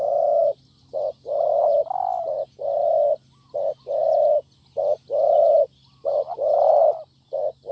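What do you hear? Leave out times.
Spotted dove cooing.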